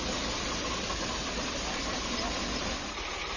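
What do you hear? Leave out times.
Tractor-powered paddy cleaning machine running steadily, the tractor engine driving its fan drum with a constant low rumble and a dense whirring noise.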